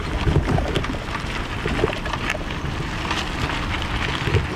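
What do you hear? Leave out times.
Bicycle rolling over a rough dirt track: steady tyre noise with many small rattles and clicks, and wind buffeting the microphone.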